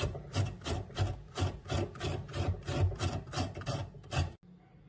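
Raw papaya being grated by hand: quick, even rasping strokes, about four a second, that stop abruptly a little over four seconds in.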